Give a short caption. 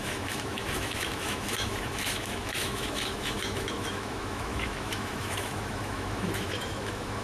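A knife saws back and forth through a deep-fried, breadcrumb-coated bread pocket. The crisp crust crackles under the blade in many short clicks.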